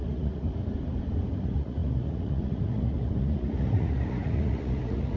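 Car engine and road noise heard from inside the cabin while driving slowly: a steady low rumble with a faint engine hum.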